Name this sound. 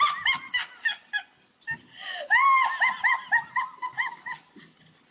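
laughter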